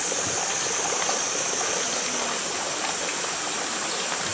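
Steady high-pitched hiss of a summer cicada chorus, even throughout.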